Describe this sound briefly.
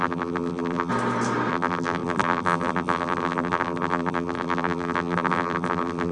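Metalworking machine spindle running steadily at 400 RPM, drilling a steel tractor axle housing.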